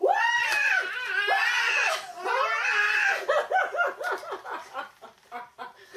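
A woman and a toddler squeal and laugh in play: a long, very high-pitched squeal that rises and falls, then a run of quick laughter that fades away.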